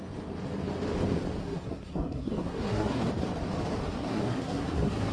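Battery-powered garden tractor driving forward and pushing snow with its front plough blade, a steady rushing noise that grows louder as it comes closer.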